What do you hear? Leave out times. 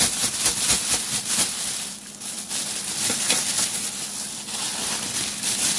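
Thin plastic bag crinkling as a pile of fresh green pea pods is shaken out of it and tumbles onto a plate.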